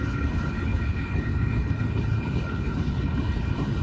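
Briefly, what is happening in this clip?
Loaded freight cars of a Union Pacific manifest train (boxcars, tank cars, covered hoppers) rolling past at close range: a steady deep rumble of steel wheels on the rails.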